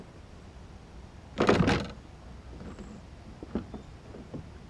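A brief thump with a scrape about one and a half seconds in, then a few faint knocks: handling noise on the kayak.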